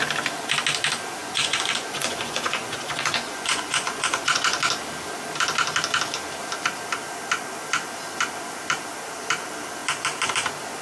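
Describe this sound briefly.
Typing on a restored 1990 Wyse-built Bull Questar 205 terminal keyboard with lubed Cherry MX Black switches on a metal plate.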